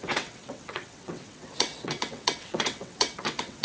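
Irregular light clicks and ticks, about fifteen over a few seconds, some sharper than others.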